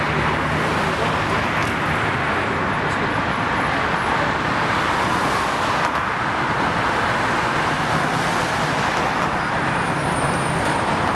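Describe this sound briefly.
Steady city traffic noise: a continuous, even wash of passing cars with no single vehicle standing out.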